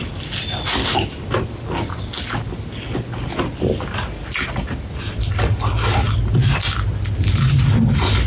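Eating by hand: rice squeezed and mixed with the fingers, and chewing with many short, wet mouth clicks and smacks.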